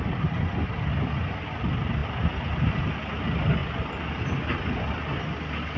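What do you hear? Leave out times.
Heavy diesel engines running steadily: a JCB excavator working as it digs and loads soil into a dump truck, with dump trucks idling close by.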